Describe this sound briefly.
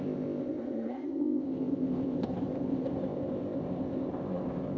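Cabin sound of an Airbus A320-family airliner's turbofan engines spooling up to takeoff thrust.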